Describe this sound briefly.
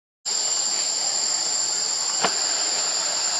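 Steady, high-pitched chorus of insects, a continuous shrill buzz that does not change.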